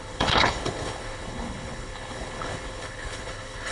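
A single short bump or handling knock about half a second in while a jumper wire is soldered onto a transistor radio's circuit board, over a faint steady hum.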